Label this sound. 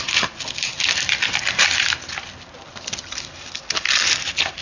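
shaved ice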